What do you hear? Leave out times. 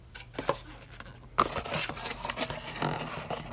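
Cardboard toy box being handled and opened: intermittent scraping and rustling of the cardboard with several sharp clicks.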